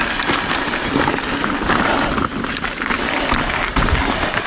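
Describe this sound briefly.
Mountain bike riding a dirt singletrack: tyres crunching over dirt and stones, with frequent short knocks and rattles from the bike over bumps and wind on the microphone.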